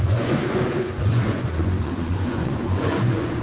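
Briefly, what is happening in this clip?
Monster truck engines revving loudly, the pitch rising and falling again and again as the trucks throttle up and back off while driving around.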